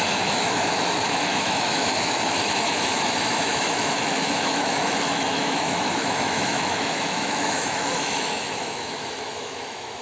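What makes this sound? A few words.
train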